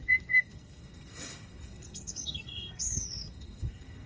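Small bird calling: three quick chirps at the start, then a few higher falling notes about one and a half to two and a half seconds in, over a low wind rumble.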